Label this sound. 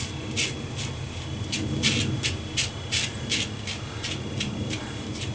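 razor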